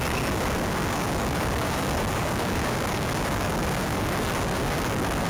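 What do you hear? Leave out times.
Loud, steady rushing of wind on the microphone and tyres rolling on asphalt, heard onboard a low open-wheeled Greenpower electric race car running at speed.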